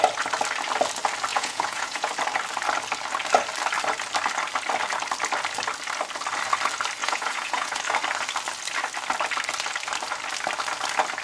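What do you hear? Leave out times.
Batter-coated acacia flower clusters deep-frying in hot oil.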